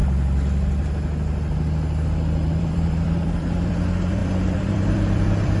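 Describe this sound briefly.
Toyota 1HD-FTE turbo-diesel straight-six in a Landcruiser 105 series, driving off and accelerating.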